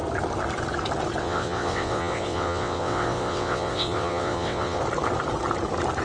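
Pot of thick githeri stew bubbling at a rolling boil on high heat: a steady churn of rapid small pops and bubbles. One sharp click near the end.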